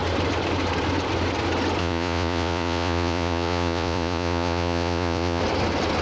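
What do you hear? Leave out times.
Pair of Electroputere LDE2100 (060-DA) diesel-electric locomotives drifting slowly up to and past the listener, a steady low engine drone that grows gradually louder as they close in.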